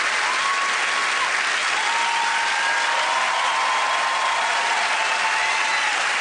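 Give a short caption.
Large audience applauding steadily, with scattered cheers above the clapping.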